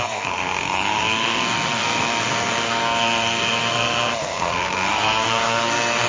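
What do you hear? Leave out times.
Home-built chainsaw running at high revs while cutting a coconut-palm log.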